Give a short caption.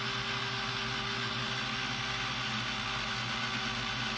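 Small blender motor running steadily as melted butter is slowly poured in to emulsify a butter sauce.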